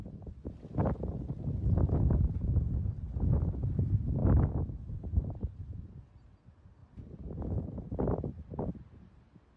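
Gusts of wind buffeting a phone's microphone, coming in irregular surges, heaviest in the first half and again briefly near the end.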